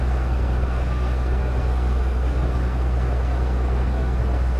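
Passenger ferry's engine running with a low, steady drone, heard from on board, with an even rushing hiss over it.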